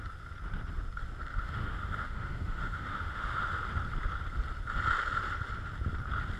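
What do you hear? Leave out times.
Wind buffeting a skier's camera microphone during a downhill run, a low uneven rumble, with the steady hiss of skis sliding on packed snow that swells and fades as the skier turns.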